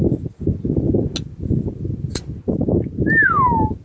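Bestech Ascot liner-lock flipper knife being flicked open and shut, with two sharp clicks of the blade about a second apart, over a low rumble. Near the end, a single falling whistled note.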